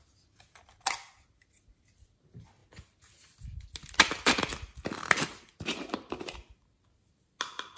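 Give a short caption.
Plastic toy containers being handled and opened by hand.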